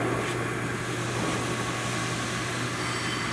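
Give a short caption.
Poreba heavy-duty engine lathe running under power, its spindle and geared headstock giving a steady mechanical hum.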